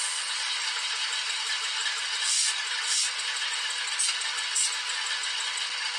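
Zimo sound decoder in a TT-scale BR 131 model diesel locomotive playing its engine sound through the small onboard loudspeaker, a steady running note with four short hisses of air, in two pairs.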